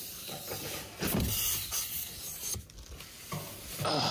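Packing material rubbing and scraping against a large stainless steel fire pit as it is unpacked: several short scrapes, then a louder, longer one near the end.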